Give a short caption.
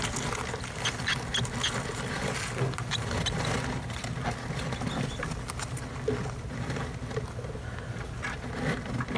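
An African soft-furred rat shifting about in a nest of shredded newspaper.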